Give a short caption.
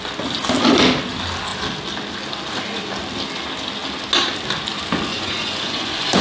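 Chicken stew sizzling and bubbling in a large aluminium pot on a gas stove while a wooden spoon stirs it, with a few short knocks and scrapes of the spoon against the pot.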